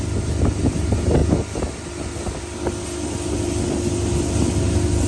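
Fishing boat running across the water under motor power: a steady engine drone and hum under heavy wind noise on the microphone, with a few short knocks about a second or two in.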